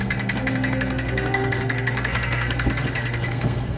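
A paintbrush scrubbing quickly back and forth on a taut stretched canvas, a fast, even run of scratchy strokes that stops shortly before the end, over a steady low room hum.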